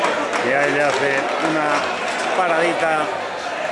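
Men's voices talking, with crowd noise behind.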